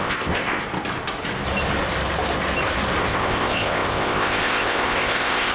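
Demolition of a large concrete and steel structure: a heavy excavator working while broken concrete and debris crash down, a dense crackling rumble that grows louder about one and a half seconds in and cuts off sharply at the end.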